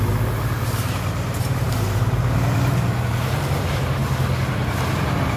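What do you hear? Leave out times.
Diesel engines of heavy earthmoving machinery, a dump truck and excavator, running loud and steady, their pitch rising and falling as they rev under load.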